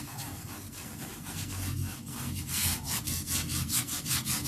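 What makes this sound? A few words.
paintbrush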